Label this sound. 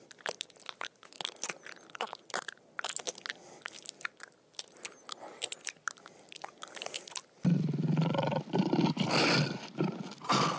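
lion, swan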